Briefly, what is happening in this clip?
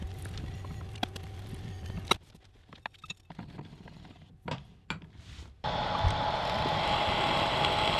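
Metalworking on a steel plate: scattered light taps and clicks as it is marked out in a bench vise.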